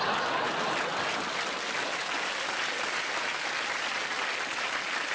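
Studio audience applauding, a dense, steady clapping that eases off slightly near the end.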